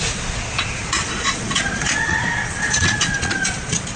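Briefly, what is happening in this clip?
Scattered light metal clinks and taps from a chain sprocket and its hub, bolts and washers being handled.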